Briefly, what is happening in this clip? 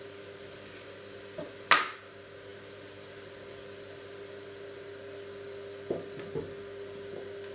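Kitchenware being handled and set down on a wooden worktop, a coffee filter holder, a mug and a jar: a handful of short sharp knocks and clatters.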